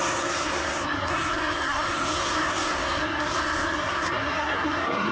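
Sandpaper rubbing against a linden-wood workpiece spinning on a wood lathe: a steady hiss that eases off briefly twice, over the lathe motor's hum.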